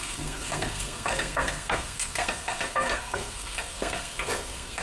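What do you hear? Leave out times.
Tomato-and-pepper paste sizzling in hot oil in a cooking pot, with a steady hiss.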